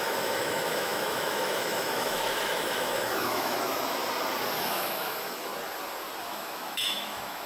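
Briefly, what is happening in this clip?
Handheld propane torch burning with a steady hiss as it heats a seized fitting on a rusty lantern's valve to break it loose.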